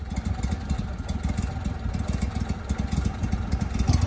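Go Devil 40 HP EFI surface-drive motor idling, with a steady run of rapid, even firing pulses; it grows a little louder near the end.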